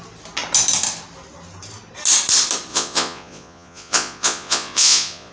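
Hammer tapping a cover down into the aluminium case of a Toyota A245E automatic transmission: a run of sharp metallic taps, about three a second, with a short pause near the middle.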